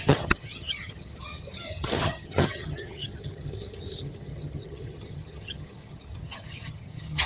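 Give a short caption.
Insects trilling steadily, a high-pitched pulsing chorus, with a few clicks.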